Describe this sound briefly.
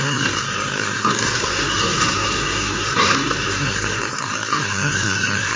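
Sumitomo SH75 mini excavator's diesel engine running steadily as it digs.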